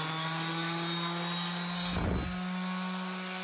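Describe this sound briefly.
Bosch random orbit sander switched on, running at a steady whine while sanding a small molded HDPE plastic piece held in a vise.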